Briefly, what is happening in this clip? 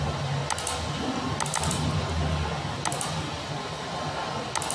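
Scattered sharp clicks of a computer mouse, about ten in all, some in quick pairs like double-clicks, over a faint low hum.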